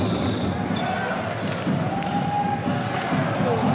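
Spectator crowd in a large indoor sports hall during a volleyball match, a steady mass of voices with scattered thuds of the ball being played.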